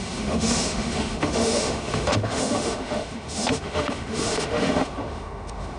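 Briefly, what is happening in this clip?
Sewer inspection camera's push cable being pulled back out of the line and fed onto its reel: a steady rubbing rumble with a faint hum and frequent sharp clicks and knocks.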